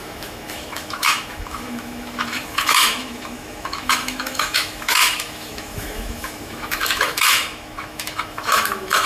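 Hard plastic parts of a toy airplane playset clicking and knocking as a child handles them: scattered sharp clicks, the loudest roughly every two seconds, with lighter ticks in between.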